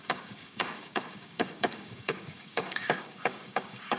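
Chalk tapping and clicking against a blackboard as words are written: a faint, uneven series of sharp clicks, about three a second.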